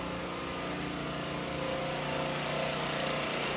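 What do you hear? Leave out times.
An engine running steadily, a low hum under the general noise of city traffic.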